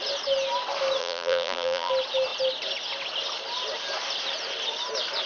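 Several wild birds calling at once: a dense chatter of quick, high, falling chirps, a short call repeated about once a second, and a lower note repeated rapidly that stops about two and a half seconds in.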